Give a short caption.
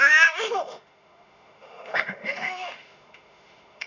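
Infant laughing in two bursts.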